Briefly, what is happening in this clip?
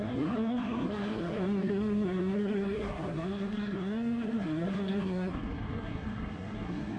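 125cc two-stroke motocross bike engine running hard, heard from on board.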